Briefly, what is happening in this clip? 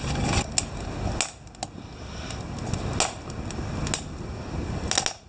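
Wood fire crackling in a steel rocket stove: small kindling sticks burning hard, with sharp irregular pops and snaps throughout.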